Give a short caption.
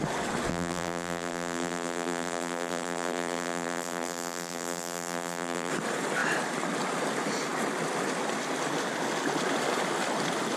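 Steady rush of a mountain river flowing fast over boulders and through a riffle.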